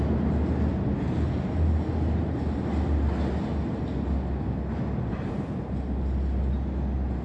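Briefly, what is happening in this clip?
New York City subway work train pulling out of the station: the steady rumble and rattle of its motor car and flatcars rolling over the rails, with a slowly rising whine and occasional sharp clanks. It fades as the train recedes into the tunnel.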